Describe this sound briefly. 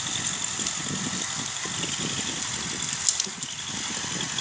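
Universal U-650 tractor's diesel engine running steadily.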